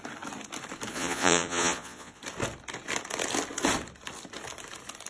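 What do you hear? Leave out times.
Gift wrapping paper crinkling and tearing as a child pulls it off a present by hand.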